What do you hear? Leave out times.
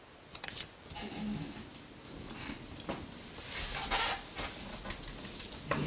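Hands handling paper and cardstock crafting pieces on a desk: scattered soft rustles, scrapes and small taps, with a faint steady hiss underneath.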